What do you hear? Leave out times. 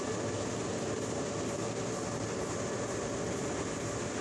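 Automatic tunnel car wash running: a spinning vertical side brush and water spray make a loud, steady rushing hiss.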